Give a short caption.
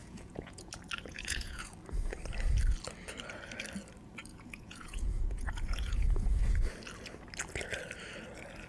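Close-miked ASMR mouth sounds: many quick, wet clicks and smacks from lips and tongue.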